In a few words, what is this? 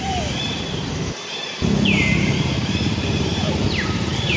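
bird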